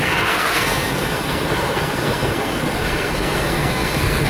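Steady road and engine noise inside a moving car's cabin on a rain-wet road, with a brief rising-and-falling hiss about half a second in.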